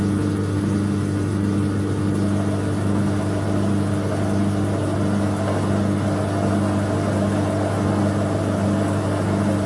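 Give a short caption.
Schaublin bench lathe running steadily, its motor and spindle giving an even hum.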